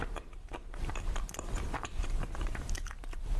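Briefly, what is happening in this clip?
Close-miked crunching as pieces of a brown frozen ice block are bitten off and chewed, a dense run of sharp cracks and crackles.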